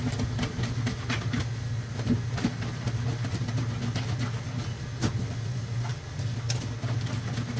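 Soapy wet laundry scrubbed by hand against the metal ribs of a wood-framed washboard: a steady low rubbing rumble with scattered sharp clicks.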